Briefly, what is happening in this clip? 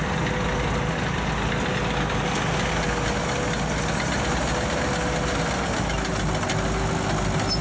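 Crawler tractor engines running steadily under load as they pull ploughs through heavy soil, a continuous low drone.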